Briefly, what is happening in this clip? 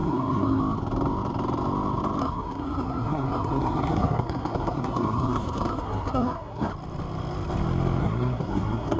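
Honda CR250R's single-cylinder two-stroke engine heard from on the bike as it is ridden hard, its pitch climbing and dropping again and again as the rider opens and closes the throttle through the gears.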